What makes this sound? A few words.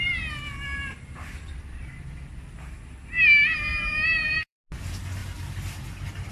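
cat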